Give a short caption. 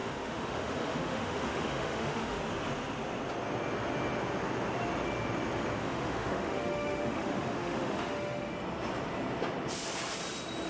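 Steady, loud machinery noise of a steel foundry floor.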